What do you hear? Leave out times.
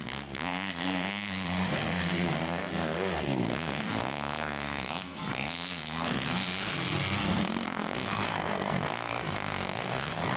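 Motocross bike engines revving hard, several bikes at once, their pitches rising and falling and crossing as riders open and close the throttle around the track and over jumps.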